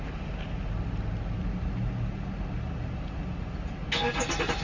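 Car running, a steady low rumble heard from inside the cabin, with a brief louder noise about four seconds in.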